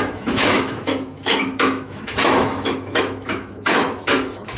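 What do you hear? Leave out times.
1949 Farmall Super A's four-cylinder engine running unevenly on choke just after a cold start.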